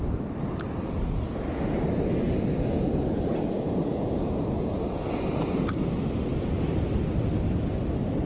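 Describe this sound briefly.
Ocean surf breaking and washing on the shore, mixed with wind buffeting the microphone, a steady loud rush throughout.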